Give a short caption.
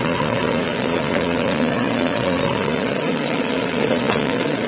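Diesel engine of a JCB 3DX backhoe loader running steadily at a constant speed, with a few faint clicks over it.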